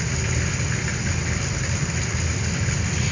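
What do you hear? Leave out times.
Steady hiss with a low hum beneath it: constant background noise with no distinct events.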